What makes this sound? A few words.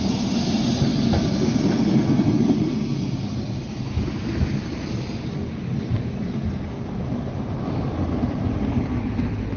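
tram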